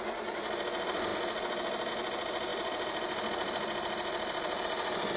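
Cordless drill running steadily under load as its bit bores a hole through the plastic deck of a Pelican Catch 130 HD kayak. It starts abruptly and keeps an even, unbroken pitch.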